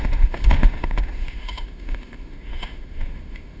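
Running footsteps on dirt and grass, about three a second, with thumps and rumble on the camera, slowing and stopping about a second in. After that, only faint knocks and rustling.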